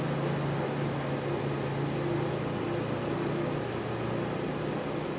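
Steady background hum and hiss, with a low droning tone and no other events: the room's constant machine noise.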